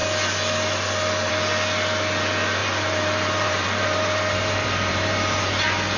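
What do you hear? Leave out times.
Groomer-mounted brush cutter running and cutting brush, with a steady whine over the drone of the carrier machine's engine.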